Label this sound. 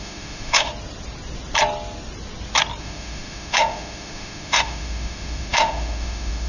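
clock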